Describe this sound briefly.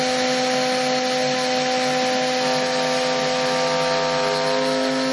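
Homemade CNC router running a 3D finishing pass in pine with a very small bit.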